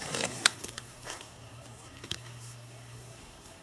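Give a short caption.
Inline skates rolling and scraping on rough asphalt close by.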